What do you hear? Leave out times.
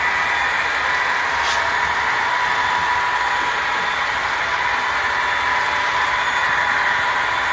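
A long model freight train of 50 weighted cars running on the layout behind model SD40-2 and SD45 diesel locomotives. The sound is a steady running noise with a faint steady tone in it.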